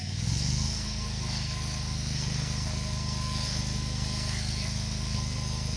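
A steady low engine-like hum that shifts its note just under half a second in, with a faint steady higher tone joining it.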